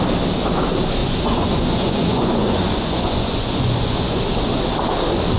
Ln., Sec., Minquan Rd., Zhongli Dist. - Under the highway
Under the highway, traffic sound, Cicada cry
Zoom H6 XY